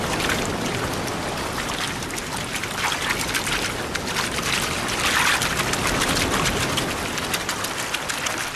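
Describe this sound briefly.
Shallow surf washing up and draining back over sand covered with spawning Gulf grunion, full of small splashes and crackles as the fish wriggle in the wash.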